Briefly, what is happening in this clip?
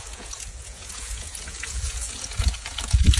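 African elephant bull browsing from a tree: leaves and twigs rustling and crackling as the trunk strips the branches.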